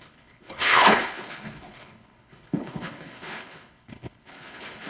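A cardboard shipping box is opened by hand. The flaps give a loud scrape about half a second in, then comes a sharp click, and near the end the plastic wrapping inside rustles as the contents are handled.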